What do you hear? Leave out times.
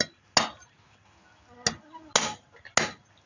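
Large kitchen knife chopping raw chicken on a round wooden chopping block.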